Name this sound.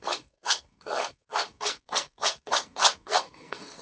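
paint strokes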